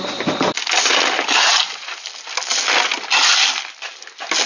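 Shovel strokes scraping and crunching through gritty wet concrete mix, about five strokes in a row.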